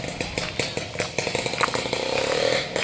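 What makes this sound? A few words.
engine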